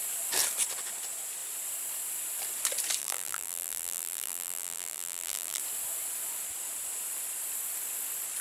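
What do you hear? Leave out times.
Steady high-pitched hiss of a summer insect chorus, broken by a few brief rustles and snaps as a long picking pole is worked through the leaves and branches of a pawpaw tree.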